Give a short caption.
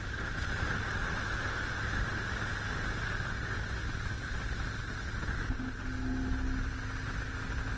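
Triton TR186 bass boat running at speed: a steady rush of water spraying along the hull and wind past the side-mounted camera, with the outboard motor's drone underneath.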